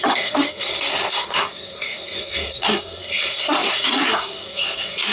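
Ice cubes sliding off a plate and dropping into a full pitcher of blended fruit drink: a series of irregular splashes and clinks.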